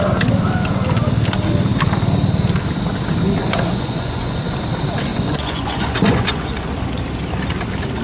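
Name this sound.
insect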